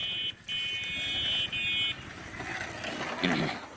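A steady high-pitched buzzing tone of several notes together, which breaks off briefly twice and stops about two seconds in. A short voice follows near the end.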